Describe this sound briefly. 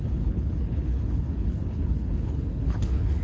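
Airbus jet airliner landing, heard inside the cabin.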